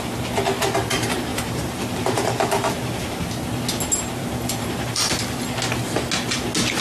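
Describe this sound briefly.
Plastic toys on a baby walker's activity tray clicking and rattling in several short bursts of rapid clicks as the baby handles them.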